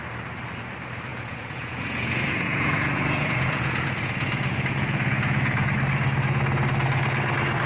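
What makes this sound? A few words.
road traffic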